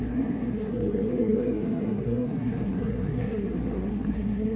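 Volvo D13M 13-litre inline-six diesel engine running steadily on a test stand, with a constant whine above the engine note. It runs smoothly, in good order.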